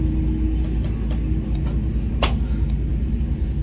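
Steady low hum with a few faint ticks, and one sharper click about two and a half seconds in.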